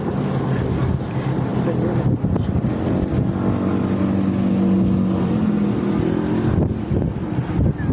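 Strong wind buffeting the microphone with a heavy low rumble, and a steady low hum for a few seconds in the middle, under a quietly murmured prayer.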